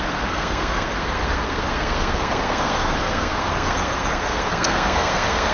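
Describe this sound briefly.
City street traffic: a steady wash of cars running and passing on a busy road, with a continuous low rumble and a few faint clicks.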